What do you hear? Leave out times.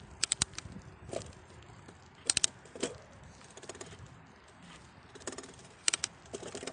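Bicycle rattling as it rolls along a concrete path: short, irregular clusters of sharp clicks and clatters over a low hum of tyre and wind noise.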